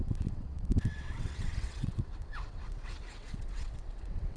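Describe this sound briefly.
Wind rumbling on the microphone, with faint short bursts of electric motor whine and tyre hiss from an HPI Savage XS Flux brushless RC mini monster truck as it is set back on its wheels and driven off across grass.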